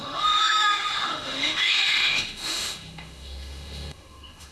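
Cat's mating cry: a long wavering yowl, then a louder harsh, hissing cry about two seconds in, the usual sound of a queen at the end of mating.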